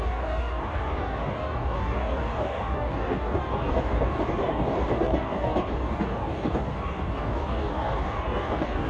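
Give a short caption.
ICF passenger coach running at speed: a steady rumble of wheels on rail, heard from inside the coach.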